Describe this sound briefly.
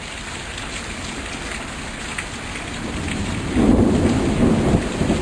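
Heavy rain falling steadily in a summer thunderstorm.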